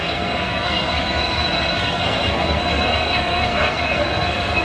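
Diesel locomotive approaching at the head of a passenger train, its engine giving a steady low rumble with a steady high whine over it.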